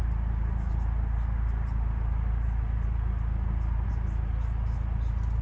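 Steady low rumble with a faint hiss over it, and no distinct event.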